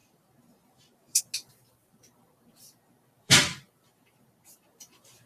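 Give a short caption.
Scattered clicks, taps and rustles of tools and supplies being handled on a craft table.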